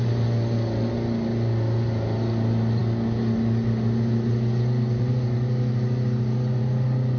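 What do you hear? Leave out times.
Jeep engine roaring at a steady pitch under heavy load, climbing a steep, rough road of more than 30 degrees.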